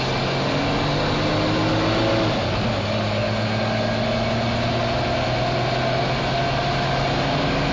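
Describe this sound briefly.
1952 GMC XM211 truck's engine and drivetrain heard from inside the cab while pulling away and driving.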